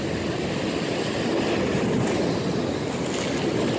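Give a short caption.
Sea surf breaking and washing against shoreline rocks, a steady rush that swells louder several times as bigger waves come in.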